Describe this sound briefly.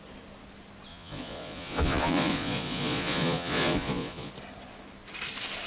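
Irregular handling noises: rustling and crinkling in stretches, with scattered light clicks, clinks and knocks.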